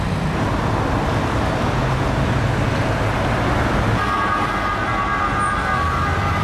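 Road traffic: cars passing with a steady engine and tyre rumble. About four seconds in, a steady high-pitched sound of several tones together joins in and holds until it cuts off sharply at the end.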